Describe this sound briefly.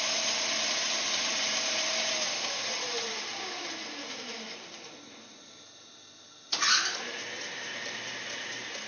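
Smart & Brown model A lathe running steadily.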